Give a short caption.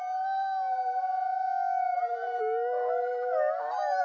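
A pack of wolves howling in chorus: several long, overlapping howls at different pitches, held and gliding up and down.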